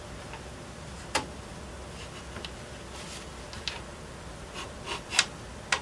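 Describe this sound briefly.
Hand work at a workbench while guitar-top braces are glued down.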